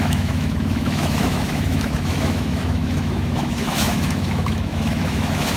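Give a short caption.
Water rushing and splashing along a sailboat's hull, with wind buffeting the microphone in gusts, over the steady hum of the boat's inboard engine.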